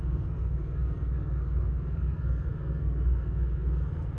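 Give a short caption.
Amtrak California Zephyr passenger car rolling along the rails, a steady low rumble with a few sharp clicks.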